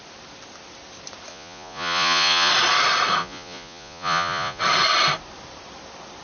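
A ceramic plate sliding across a countertop as it is pushed and turned by hand: one scrape of about a second and a half, then two short scrapes close together.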